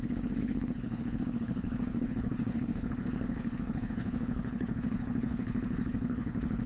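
2022 Ducati Hypermotard 950 SP's 937 cc Testastretta L-twin engine running steadily under light throttle as the bike rides along.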